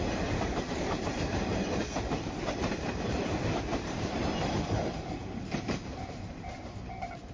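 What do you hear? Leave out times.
Iyonada Monogatari diesel tourist train passing close by: a loud rush of engine and running noise with sharp wheel clicks over the rail joints.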